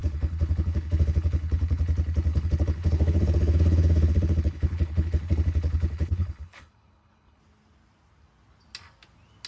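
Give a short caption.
A new YCF Pilot 150e pit bike's single-cylinder four-stroke engine being kickstarted on its cold first start, with the battery dead. A series of kicks give short bursts of firing.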